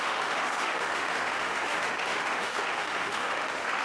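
Audience applauding: many people clapping together in a steady, dense patter that eases slightly near the end.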